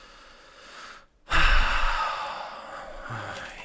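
A woman's long, exasperated sigh blown close into a headset microphone. A faint intake of breath comes first, then a loud exhale about one and a half seconds in that makes the microphone rumble and fades away over a second or so. A low voiced sound follows near the end.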